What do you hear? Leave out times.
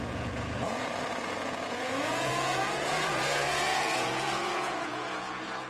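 Two Pro Stock drag motorcycles running at the starting line, engines held steady at high revs.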